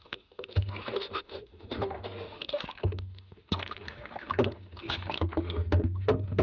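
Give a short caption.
Water splashing, sloshing and gurgling around a Laser dinghy in a wipeout as the camera dips under the surface, with many sharp knocks throughout.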